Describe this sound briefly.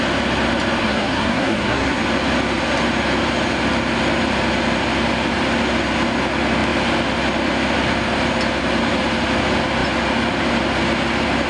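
Engine of a track-mounted rail welding machine running steadily: an unbroken mechanical hum with a few constant tones through it.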